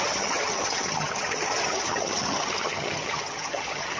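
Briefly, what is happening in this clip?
Water sloshing and lapping against the hull of a drifting outrigger boat, with no engine running.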